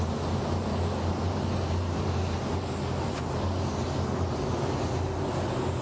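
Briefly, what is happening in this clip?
Paint spray booth's ventilation fan running steadily with a low hum, with the air hiss of an LPH-80 mini spray gun laying a coat of waterborne paint.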